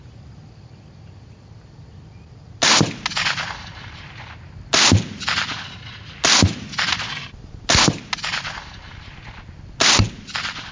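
Six shots from a suppressed LWRC Six8 rifle in 6.8 SPC with a YHM Titanium Phantom suppressor, firing supersonic ammunition. The shots come about one and a half to two seconds apart, each a sharp report followed by a short echo that dies away.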